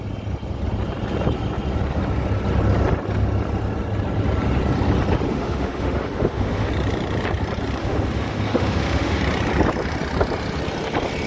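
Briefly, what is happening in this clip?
Engine running and road noise, heard from inside a moving open-sided, canvas-roofed auto-rickshaw (bajaji): a steady low rumble with a rapid pulse.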